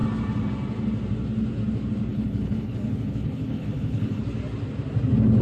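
Lion dance drum beaten in a fast, low, rumbling roll. Near the end the accompaniment swells louder and cymbals crash in.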